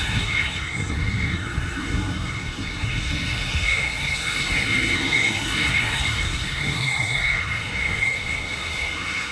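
Radio-controlled model plane flying overhead: a steady motor-and-propeller whine whose pitch wavers slightly as it moves about, over wind buffeting the microphone.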